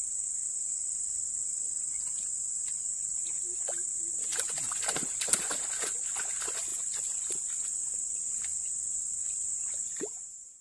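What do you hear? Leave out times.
Steady high-pitched insect drone from crickets or cicadas.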